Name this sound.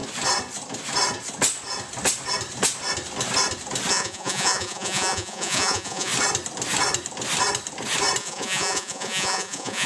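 hit-and-miss engine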